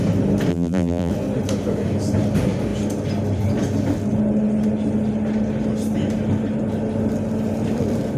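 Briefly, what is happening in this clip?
Inside a moving electric commuter train: a steady running rumble and hum, with short sharp clicks from the wheels passing over rail joints and points.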